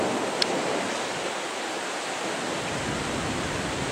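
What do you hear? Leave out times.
Steady noise of wind and rain in a severe thunderstorm, with wind buffeting the microphone. The noise breaks off abruptly and resumes several times.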